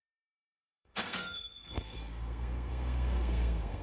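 A second of silence, then outdoor sound cuts in: a cardboard box's flaps being handled over a strong low rumble that grows louder toward the end. There are thin high tones for about half a second at the start and a short crack about two seconds in.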